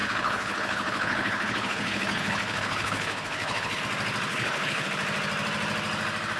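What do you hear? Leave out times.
Vintage engine-driven generator set running at a steady speed, a constant even beat.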